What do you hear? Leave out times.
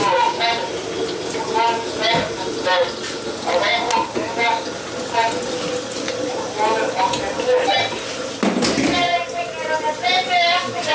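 Clinks and knocks of containers and glassware at a bench sink, with water splashing, while liquid chemicals are measured out in a graduated cylinder. Voices talk throughout underneath.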